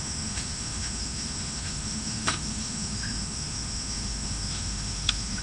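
Steady, high-pitched insect chorus in two shrill bands, with a few light clicks and taps as the wooden board and bamboo trigger of a squirrel trap are handled; the sharpest tap comes about two and a half seconds in and another near the end.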